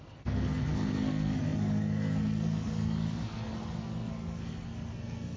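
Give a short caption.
Road traffic.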